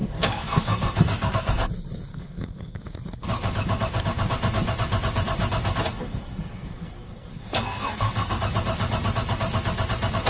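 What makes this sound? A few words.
car starter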